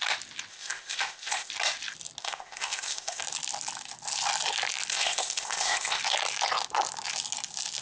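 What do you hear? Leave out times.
A fork mixing and mashing thick blueberry-jam and almond-flour tart filling in a glass bowl. First come scattered clinks and taps against the glass.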